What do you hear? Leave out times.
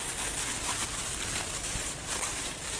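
Plastic bubble wrap rustling and crinkling as it is handled and unrolled, a soft continuous rustle with scattered faint crackles.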